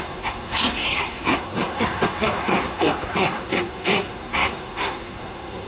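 Domestic cat hyperventilating: rapid, noisy huffing breaths, about three or four a second, excited by an insect it is stalking. The huffs stop a little over four and a half seconds in.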